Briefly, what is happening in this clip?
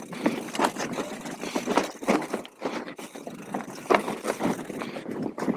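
Full-suspension mountain bike ridden over a rocky trail: tyres crunching and knocking on stones.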